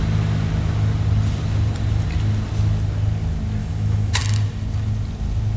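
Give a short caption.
Steady low hum that pulses in level throughout.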